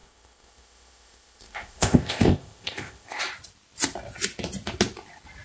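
Bare feet pressing on and crushing slices of soft white bread, giving a run of faint crackles and soft rustling scrapes that begins about one and a half seconds in, with a sharper crackle near the end.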